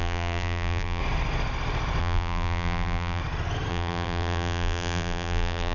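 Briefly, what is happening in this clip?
Motorcycle engine running under way, heard from the rider's helmet camera under heavy wind rumble on the microphone, its pitch rising and falling with throttle and gear changes.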